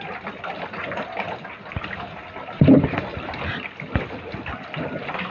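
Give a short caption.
Bicycle wheel fitted with plastic bottles spinning on its stand and belt-driving a small motor, giving a steady rushing noise.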